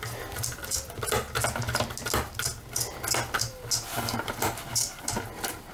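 Phillips screwdriver undoing a screw in the plastic base of a Humax FVP-5000T Freeview box, making a run of light clicks about two or three a second as the screw turns.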